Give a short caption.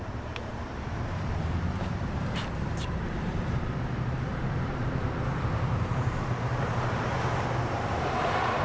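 A motor vehicle engine running steadily, with road traffic noise.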